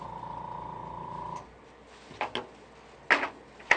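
Airbrush air supply giving a steady, buzzing whine for about a second and a half, then cutting off, just after the air pressure is turned up. A few sharp clicks follow as the airbrush is handled.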